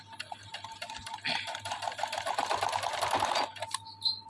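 Domestic electric sewing machine stitching fabric in one short run of rapid, even needle ticks, starting about one and a half seconds in and stopping abruptly about two seconds later. A few light clicks come before the run.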